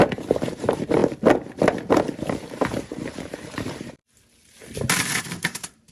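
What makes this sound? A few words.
food mixing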